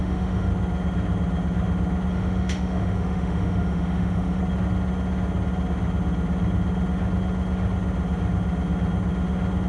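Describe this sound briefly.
Vestel CMI 9710 front-loading washing machine on its 800 rpm full spin: a steady motor hum over a fast, regular low throb from the spinning drum.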